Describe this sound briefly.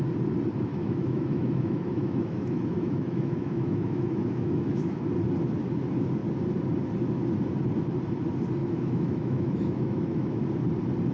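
Steady cabin noise of a Boeing 737-800 in its climb, heard inside the cabin at a window seat over the wing: the rush of airflow and the drone of its CFM56-7B turbofan engines, with a faint steady hum running through it.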